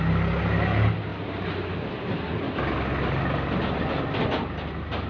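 A motor vehicle engine running steadily with a low hum, and a few sharp knocks near the end as a knife strikes a turkey carcass on a wooden chopping block.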